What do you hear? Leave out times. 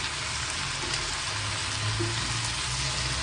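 Cubes of half-ripe mango sizzling in hot coconut oil and spices in a black pan, stirred with a spatula.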